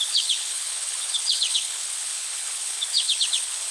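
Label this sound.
insect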